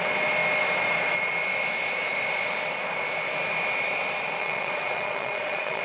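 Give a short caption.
Jet airliner engines running at taxi power: a steady rushing noise with a high, even whine.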